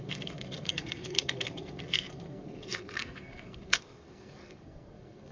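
Kindling and paper being handled and pushed into a cinder-block forge: a patter of small clicks and rustles, with one sharp click about three and a half seconds in.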